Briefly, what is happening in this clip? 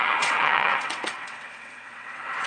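1937 Philco 37-640 radio tuned across the shortwave band, its unmounted field-coil speaker giving out static and hiss over a steady low hum.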